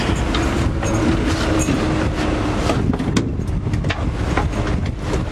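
A boat's engine drones steadily under wind buffeting the microphone, with a faint held tone that fades out near the end.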